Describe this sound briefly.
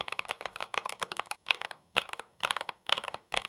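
Tecware Phantom+ 87 mechanical keyboard with pre-lubed Tecware Wraith Pink linear switches being typed on fast and continuously, in runs of rapid keystrokes broken by a few brief pauses. Its stabilizers are well tuned, with no rattle or tick.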